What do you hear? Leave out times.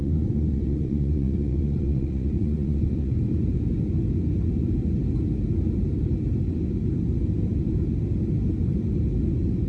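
Steady low rumble of a jet airliner's engines and airflow heard inside the cabin at a window seat as the plane climbs after takeoff.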